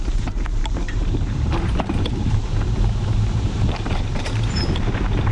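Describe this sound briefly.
Wind rushing over the microphone of a camera riding on a moving bicycle, a loud steady low rumble, with scattered rattles and knocks from the bike going over the trail.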